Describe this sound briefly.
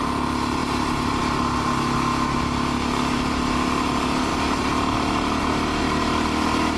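Suzuki DR-Z400's single-cylinder four-stroke engine running steadily at cruising revs.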